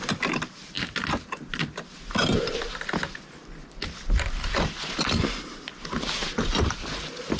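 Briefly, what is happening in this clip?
Footsteps crunching over loose lava rock rubble, with irregular clinks and clatters of rock fragments shifting and knocking together underfoot.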